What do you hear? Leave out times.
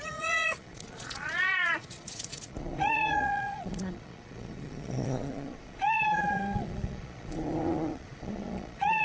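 A domestic cat meowing over and over.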